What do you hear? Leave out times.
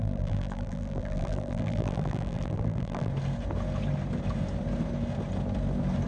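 A steady engine drone runs throughout, with wind buffeting the microphone.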